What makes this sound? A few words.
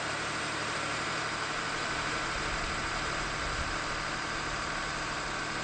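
bulldozer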